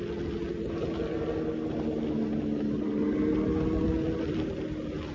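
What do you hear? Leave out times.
Motorcycle engine running steadily while riding, its pitch easing slowly lower.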